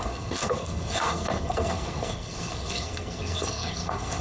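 A few light metallic clicks and scrapes, mostly in the first second and a half, as a pry bar is levered against a CV axle carrier bearing and its bracket. The bearing's outer race is rusted fast in the bracket and does not move.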